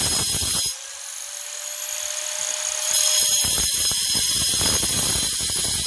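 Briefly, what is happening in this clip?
INGCO grinder with a diamond disc cutting into a stone block: a steady high motor whine over a gritty grinding noise.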